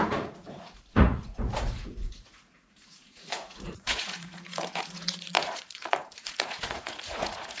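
A Pomeranian playing with a crinkly plush toy on a wooden floor: knocks and scrabbling as the dog pounces and tugs, with the toy crinkling, and a loud thump about a second in.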